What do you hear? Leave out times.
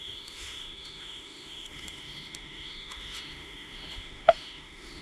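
Night insects chirping.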